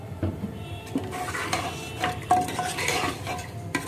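Metal spoon stirring mutton pieces and freshly added water in a cooking pot, scraping and clinking against the pot several times, each clink ringing briefly.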